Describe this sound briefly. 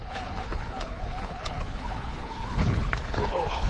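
A mountain bike rolling down a dirt trail: wind buffeting the camera microphone and tyres rumbling over the ground.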